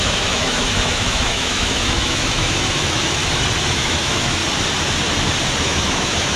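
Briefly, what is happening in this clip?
Large waterfall pouring, a steady, loud rushing of falling water.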